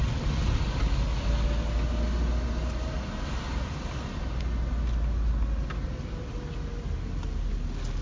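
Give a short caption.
Car engine and road rumble heard from inside the cabin, the engine note rising several times as the car speeds up and dropping back in between.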